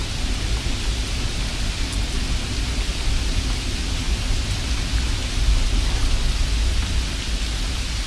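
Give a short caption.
Steady hiss with a low rumble underneath, even throughout, with no separate knocks, clicks or tones.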